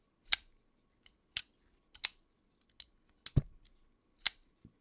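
SMKE clone of a Koenig Arius flipper knife being flipped open and snapped shut over and over, giving a sharp metallic click about once a second. The clicks have a thin "tink" to them, which the owner hears as the mark of a clone rather than the solid sound of the genuine knife.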